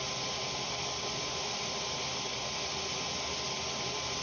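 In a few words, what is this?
vacuum cleaner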